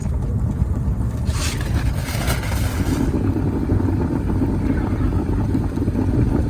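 Wood fire burning under a large open cauldron of boiling, steaming liquid, over a steady low rumble, with a brief hiss about one and a half seconds in.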